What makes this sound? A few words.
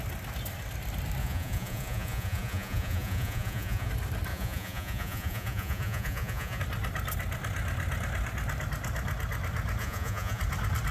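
tractor engine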